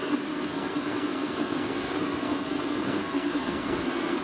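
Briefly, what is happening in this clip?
Homemade waste vegetable oil burner running: a steady roar of burning oil and forced air with a strong, even hum underneath.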